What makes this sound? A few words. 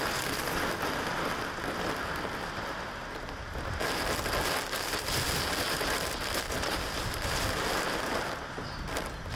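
rain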